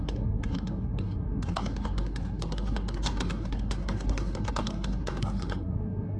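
Typing on a laptop keyboard: a few scattered keystrokes, then a quick, steady run of key clicks that stops nearly a second before the end, over a low steady hum.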